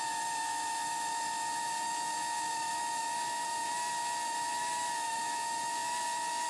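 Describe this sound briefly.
Electric motors and propellers of a small remote-controlled aircraft, heard from its onboard camera, whining steadily at a high pitch with several tones at once.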